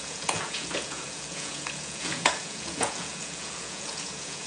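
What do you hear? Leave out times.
Pork cubes sizzling as they fry in a pot, with sharp clicks and pops scattered through.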